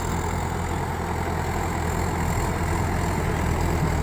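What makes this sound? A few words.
tractor engine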